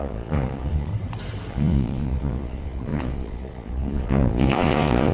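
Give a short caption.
Low rumble of a car driving up a ferry loading ramp and onto the car deck, heard from inside the cabin, with many irregular thumps and knocks.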